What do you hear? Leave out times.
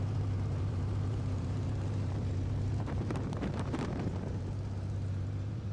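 Cessna 172's engine and propeller droning steadily in cruise, heard from inside the cabin.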